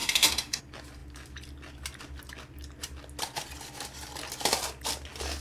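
A clatter as a jar and chopsticks are set down on the table, then aluminium foil crinkling as it is pressed over the jar's mouth, with small clinks.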